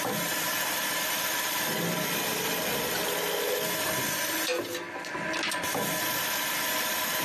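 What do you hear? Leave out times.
Hydraulic double-end tube chamfering machine running: a steady motor hum and high hiss.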